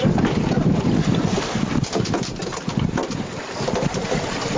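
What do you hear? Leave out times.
Wind buffeting the microphone in a steady low rumble with irregular gusts, over the wash of a boat moving through choppy sea.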